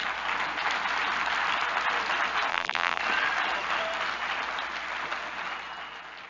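Congregation applauding after the closing words of a sermon: dense clapping that holds steady, fades over the last couple of seconds, then cuts off.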